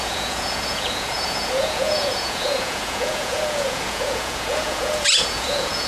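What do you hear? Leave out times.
Red-rumped swallows calling.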